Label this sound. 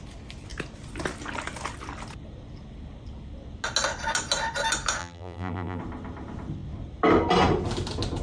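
microwave oven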